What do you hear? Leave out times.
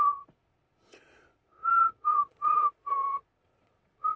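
A woman whistling a tune through pursed lips: a run of short, separate notes within a narrow range of pitch, in phrases broken by brief pauses.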